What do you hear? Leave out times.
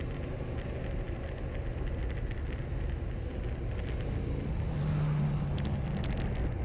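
Wind buffeting the microphone of a handlebar-mounted camera on a road bike moving at speed: a loud, steady low rumble.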